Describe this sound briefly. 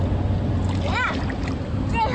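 Riverside outdoor sound: a steady rushing noise of the river and wind, with short, high-pitched calls and shouts of children several times.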